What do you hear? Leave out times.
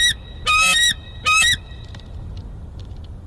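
Bald eagle calling: four loud bursts of rapid, high-pitched chittering notes, each note falling in pitch.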